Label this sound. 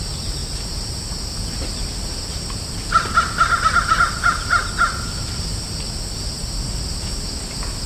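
crow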